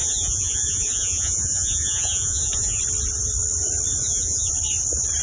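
Outdoor pasture ambience: a steady high-pitched hiss over a low rumble, with faint scattered chirps and no distinct event.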